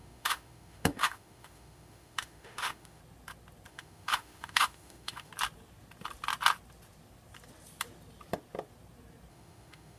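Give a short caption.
Plastic 3x3 Rubik's cube being turned by hand during a solve: irregular clicks and clacks of the layers snapping round, in quick clusters.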